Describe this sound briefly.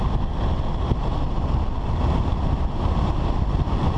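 Steady engine, tyre and wind noise heard from inside the cabin of a BMW F10 5 Series driven at track speed.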